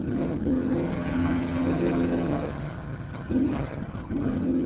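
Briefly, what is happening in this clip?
Enduro motorcycle engine revving hard and easing off over and over, its pitch rising and falling in quick waves.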